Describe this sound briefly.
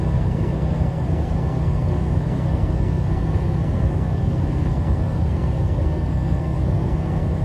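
Steady in-cab drone of a truck's engine with road noise while cruising at highway speed on wet pavement, unchanging throughout.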